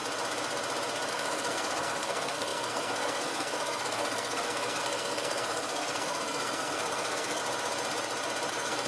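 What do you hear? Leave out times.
Heavy truck's diesel engine idling with its air compressor running, under a steady hiss of compressed air flowing out of the open hose fitting at the tire inflation system's frame hanger.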